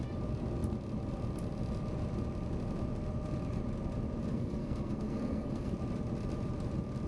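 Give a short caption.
Steady drone of the SeaBus passenger ferry's engines and propulsion underway: a constant low rumble with several steady humming tones over it.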